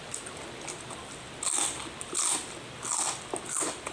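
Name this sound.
lettuce chewing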